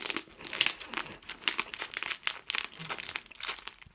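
Close-miked eating of raw carabinero shrimp: biting and chewing with a dense run of irregular, wet crackling clicks.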